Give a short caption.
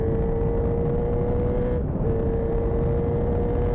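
Motorcycle engine under way.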